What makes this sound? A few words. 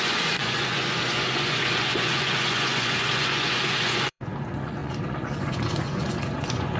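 frying food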